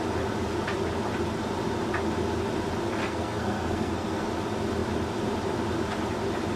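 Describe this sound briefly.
Hoover Link X Care HLX C10DRGR condenser tumble dryer running mid-cycle on a load of shirts: a steady motor and fan hum with light, irregular clicks as the shirts tumble in the drum.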